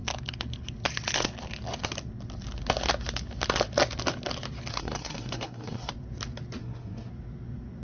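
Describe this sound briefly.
Foil trading-card pack wrapper crinkling and tearing as it is opened, with the rustle and clicks of cards being handled.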